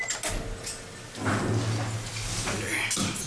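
Elevator car button pressed with a click and a brief beep, then the Otis traction elevator's doors sliding shut with a low hum, ending in a couple of loud knocks near the end.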